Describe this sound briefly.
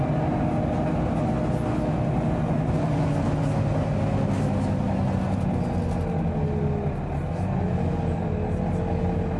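Volvo B9TL double-decker bus on the move, heard from the upper deck: engine drone under the loud, hoover-like whine of its cooling fan, the pitch drifting slowly up and down.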